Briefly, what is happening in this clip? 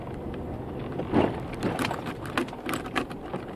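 Steady road and engine noise of a moving car heard from inside.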